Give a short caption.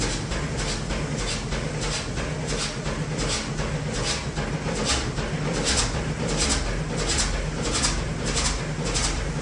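Fairbanks Morse 32E six-cylinder two-stroke diesel running steadily.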